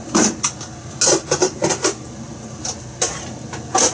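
Kitchenware being handled: about ten sharp clinks and knocks at uneven intervals, the loudest about half a second in, just past a second, and near the end.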